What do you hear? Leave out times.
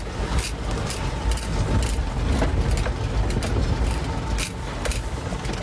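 Truck engine running, heard from inside the cab while driving over a rough dirt road, with a steady low rumble and frequent sharp knocks and rattles from the cab over the bumps.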